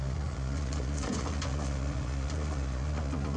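CAT 305.5E2 mini excavator's diesel engine running steadily under load. A few sharp knocks and crunching sounds come about halfway through as the loaded bucket of soil is swung over the dump truck.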